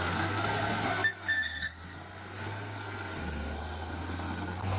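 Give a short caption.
Heavy diesel engine of earthmoving machinery running under changing load.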